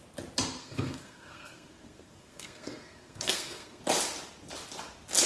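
Hands slapping and pressing homemade white glue-and-borax slime against a tabletop: a series of about six short, sharp slaps, the loudest near the end.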